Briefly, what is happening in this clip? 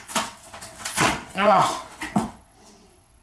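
Cardboard shipping box being pulled open by hand: light crackling and rustling of the cut packing tape and flaps.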